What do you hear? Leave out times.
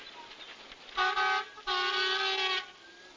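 Steam locomotive whistle blowing in a rail yard.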